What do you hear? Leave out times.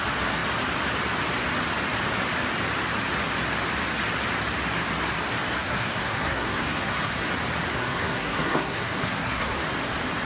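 Loud, steady rush of water from the show's water vortex tunnel, like a waterfall heard up close.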